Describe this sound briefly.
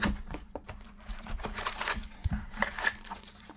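Hands opening a Panini Chronicles football card box and handling its wrapped card packs: irregular crinkling and tearing of the wrappers with sharp crackles, over a faint low hum.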